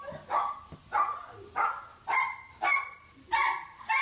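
A dog barking repeatedly in a steady rhythm, about one bark every half-second.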